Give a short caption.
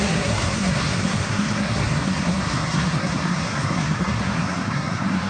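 Freight train passing close by: a steady rumble and clatter of railcar wheels on the rails.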